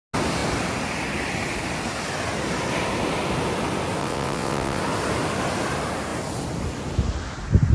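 Surf washing onto a beach, with wind on the microphone; the sound cuts in abruptly a moment in. Near the end, gusts buffet the microphone with a few loud, low rumbles.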